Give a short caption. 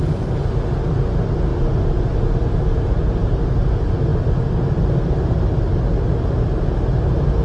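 Car wash air dryers blowing steadily, heard muffled through the closed car.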